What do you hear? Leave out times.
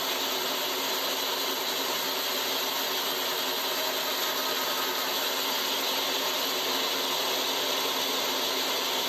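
Band saw running steadily as a small piece of fatwood, resin-rich pine, is fed through its blade and trimmed into a ring blank.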